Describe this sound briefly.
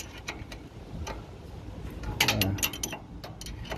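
A 3/4 wrench clicking irregularly on a bolt as it is tightened.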